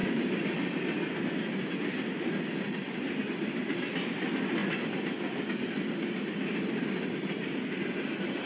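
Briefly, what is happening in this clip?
Empty centerbeam flatcars of a freight train rolling past, a steady noise of steel wheels running on the rails that swells a little now and then.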